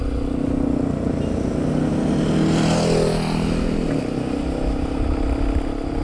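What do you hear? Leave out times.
Motorcycle engine running under way, with wind rushing over the microphone.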